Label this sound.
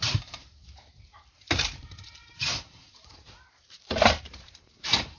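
knocks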